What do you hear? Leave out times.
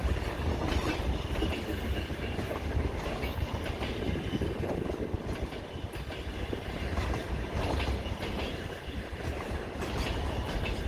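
Freight train wagons rolling steadily past on the rails: a continuous heavy low rumble with occasional sharp clacks of wheels over rail joints.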